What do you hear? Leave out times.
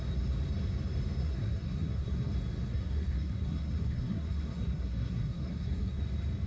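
Slow-moving freight train of covered hopper cars rolling past, a steady low rumble of wheels on rail, heard from inside a car.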